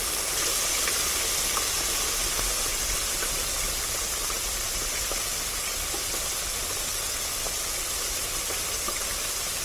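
Battered chicken pieces deep-frying in an electric deep fryer's basket: the hot oil bubbling and sizzling in a steady hiss, with a few faint crackles.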